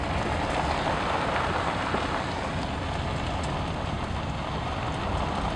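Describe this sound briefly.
Steady road noise inside a moving car: the engine running and the tyres rolling over a rough forest road, an even low rumble throughout.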